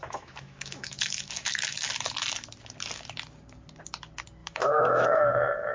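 A crinkly wrapper around a Disney Doorables mini figure being crumpled and torn open by hand: a dense crackling for about two seconds, then scattered clicks and rustles.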